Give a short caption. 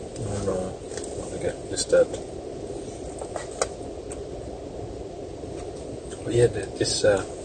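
Cutlery clicking now and then while eating, over a steady low hum inside a car.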